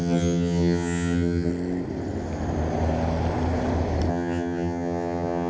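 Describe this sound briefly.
Cars and pickup trucks driving past on a city street, their engines and tyres running steadily.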